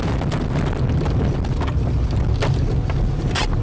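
Off-road 4x4's engine running at low speed, heard from inside the cab as a steady low rumble, with scattered clicks and knocks of the body and interior rattling over rough ground.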